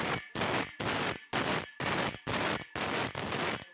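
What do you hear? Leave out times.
Electric grinding wheel sharpening a steel saw blade tooth by tooth.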